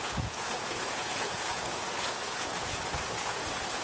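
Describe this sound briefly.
Pond fountain jet splashing steadily, its spray falling back onto the water in an even, rain-like rush.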